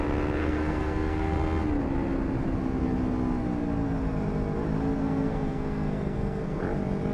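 Yamaha R25's 250 cc parallel-twin engine running at road speed, its pitch easing down in steps as the bike slows, over a steady wind rumble on the microphone.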